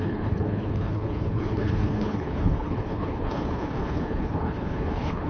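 Small boat's outboard motor idling steadily while the boat drifts, with light splashes of water and a single knock about two and a half seconds in.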